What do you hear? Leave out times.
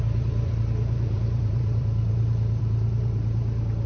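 A fishing boat's engine running steadily under way.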